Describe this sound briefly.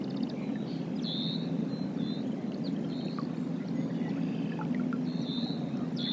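Steady low rumble of moving river water.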